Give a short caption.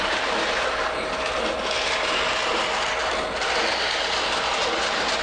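Lionel Polar Express elf handcar running along O-gauge three-rail track: a steady mechanical whir and rattle from its small motor, gears and wheels, with a faint steady whine.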